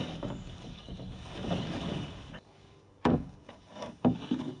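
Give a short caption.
Claw hammer driving nails into the overhead timber roof frame.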